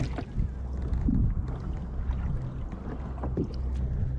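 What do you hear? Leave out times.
Kayak on the sea: water splashing and knocking against the hull now and then over a steady low rumble.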